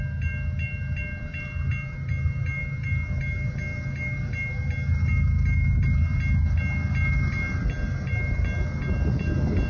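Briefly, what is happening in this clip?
A BNSF diesel locomotive approaching with its engine rumble growing steadily louder. It sounds two long blasts on its chord horn.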